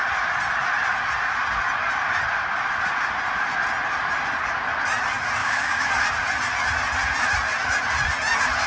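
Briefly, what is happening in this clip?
A large flock of migrating geese honking overhead, a dense, steady chorus of many overlapping calls.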